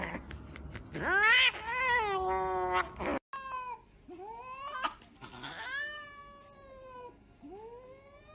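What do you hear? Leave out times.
Domestic cats yowling and wailing while restrained for injections: a series of long, drawn-out cries whose pitch rises and falls.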